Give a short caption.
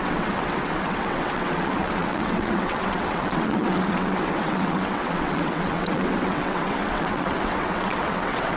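Steady rain with scattered drops ticking.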